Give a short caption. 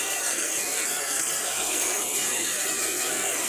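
Coal forge fire with its air blast running as a loud steady hiss, which stops abruptly.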